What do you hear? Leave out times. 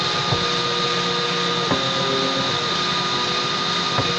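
Homemade DIY 3D printer printing, with steady hiss and hum and the changing whine of its stepper motors as the print head moves.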